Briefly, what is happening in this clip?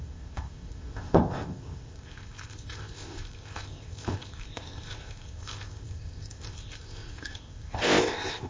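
Bare hand mixing and squeezing basmati rice with oily chicken curry gravy on a steel plate: wet squishing, dripping and small clicks.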